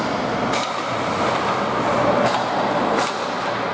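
Ice hockey game noise in a rink: a steady rumble of play with three short, sharp scrapes of skates or sticks on the ice.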